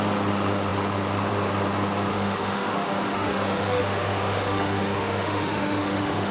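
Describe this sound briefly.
Cub Cadet ZT1 50 zero-turn mower's engine running steadily as the mower drives off across the lawn.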